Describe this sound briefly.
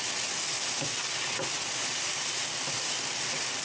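Spaghetti, salami slices and onion sizzling in a ceramic frying pan, stirred with a wooden spatula that scrapes and knocks against the pan now and then.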